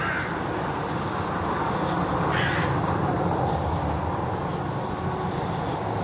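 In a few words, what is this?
crow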